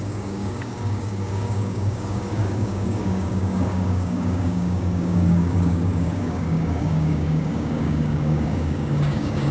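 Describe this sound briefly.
Encon High Breeze ceiling fan running.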